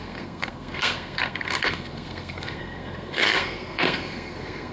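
Handling noise as an M90 steel spring is pulled out of an airsoft rifle's stock tube: light clicks and knocks of plastic and metal parts about a second in, then one louder, brief scraping rattle about three and a half seconds in, and a last click.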